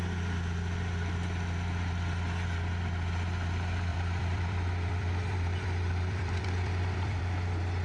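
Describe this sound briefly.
The diesel engine of heavy earthmoving machinery running steadily at an even pitch, a strong low hum.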